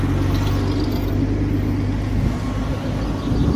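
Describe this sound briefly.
Engine of a WWII-era military vehicle passing in a convoy.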